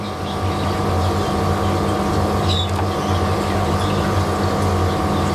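Steady mechanical hum with a low electrical buzz and a noisy hiss over it. It cuts off suddenly near the end.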